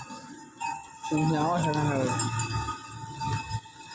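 A cow lowing once, about a second in: one long call that falls in pitch, over a faint steady high ringing tone.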